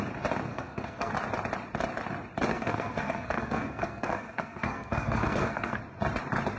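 A long string of firecrackers going off, a rapid, continuous run of sharp bangs with a brief lull near the end.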